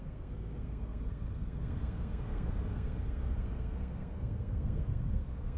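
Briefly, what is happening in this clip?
Steady low rumble of a car on the move: wind buffeting the microphone together with road noise.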